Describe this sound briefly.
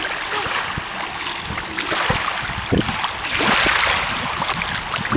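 Water splashing as legs wade and a corgi puppy paddles through shallow seawater, with a few short splashes over a steady wash of water.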